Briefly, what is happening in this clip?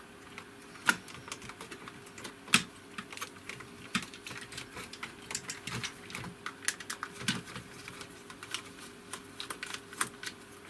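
Irregular clicks, taps and light rattles of hard plastic parts and a hand tool being handled as a Daewoo SDA1247's water-heating assembly is pulled apart, over a faint steady hum.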